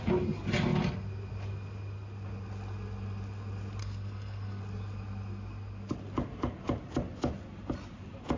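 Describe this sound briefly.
Metal utensils clinking and clanking against a stainless steel cooking pot over a steady low hum.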